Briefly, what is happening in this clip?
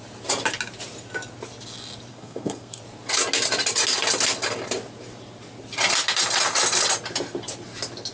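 Metal clattering and rattling from a pressure paint tank's steel lid and swing-bolt clamps as the lid is fitted and clamped down.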